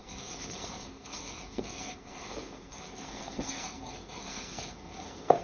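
Pen writing on a paper pad: faint, repeated scratchy strokes. A few short knocks sound near the end.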